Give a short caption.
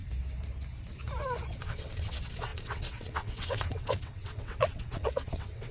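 Six-day-old puppies nursing.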